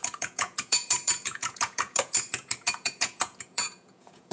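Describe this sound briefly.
Metal spoon beating raw eggs in a glass bowl.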